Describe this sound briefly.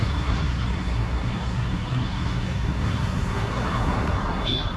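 Street traffic: motorbike and car engines passing in a steady rumble.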